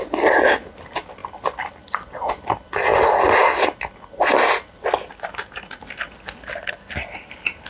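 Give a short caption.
Close-miked eating of spicy cold noodles.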